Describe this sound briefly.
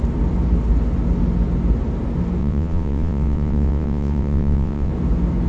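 Steady low rumble of a car ferry's engines carried through the hull into a cabin, with a humming tone that pulses gently.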